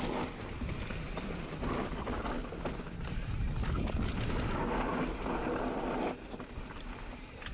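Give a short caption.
Santa Cruz Hightower mountain bike riding fast down a dry dirt singletrack: a steady rumble of tyres on dirt and loose rock, with the bike rattling and knocking over the bumps.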